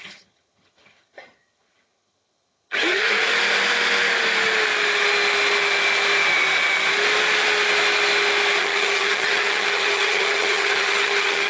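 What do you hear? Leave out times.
A few light knocks.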